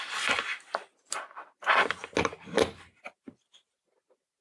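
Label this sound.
handling noise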